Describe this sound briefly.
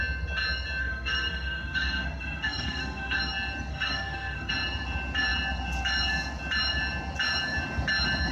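Railroad crossing bell ringing in evenly repeating strikes over the low rumble of a slow freight train's diesel locomotives, a GE AC4400CWM leading an EMD SD70ACU, pulling away from a stop.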